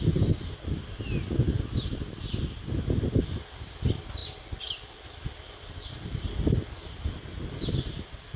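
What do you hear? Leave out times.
Outdoor ambience: irregular low rumbling gusts, like wind buffeting the microphone, are the loudest sound, with faint short bird chirps scattered throughout and a steady high whine underneath.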